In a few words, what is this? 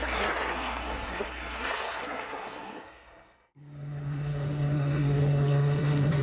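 waves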